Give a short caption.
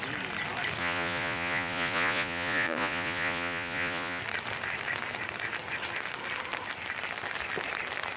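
Outdoor ambience in a goat pen.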